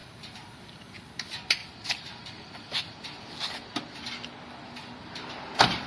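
Scattered light clicks and knocks of things being handled in a van's cab, then the cab door slammed shut about five and a half seconds in, the loudest sound.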